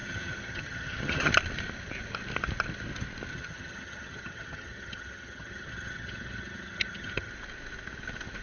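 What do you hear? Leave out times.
BMW GS adventure motorcycle running steadily at low speed on a dirt lane, heard from a camera on the bike: engine note with road and wind noise.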